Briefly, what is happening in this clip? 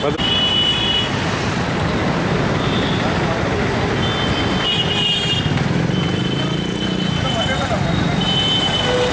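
Steady city street traffic: motorcycles, scooters and auto-rickshaws running past at a junction, with several short high-pitched beeps at intervals.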